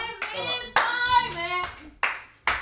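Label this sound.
hand clapping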